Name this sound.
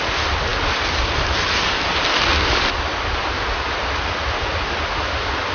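canvas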